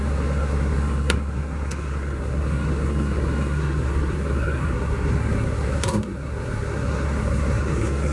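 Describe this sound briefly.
Hitachi FH130 excavator's diesel engine running steadily at a constant speed.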